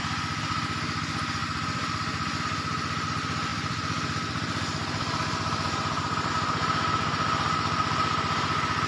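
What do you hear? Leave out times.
A small engine running steadily at one constant speed, an even hum with a steady higher whine on top of it.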